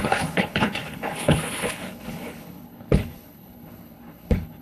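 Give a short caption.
Plush toys and a cardboard box being handled.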